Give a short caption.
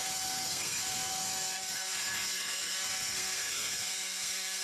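Handheld pneumatic cutting tool running at full speed as it cuts the fuel-pump hole through the sheet steel of a fuel tank: a steady buzz with a hiss.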